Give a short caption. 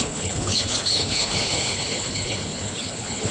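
Rural outdoor ambience: a steady high-pitched insect drone, with scattered short bird calls.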